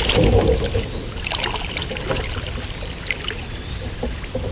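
Water lapping and trickling quietly against the hull of a small boat on a river, with scattered light clicks.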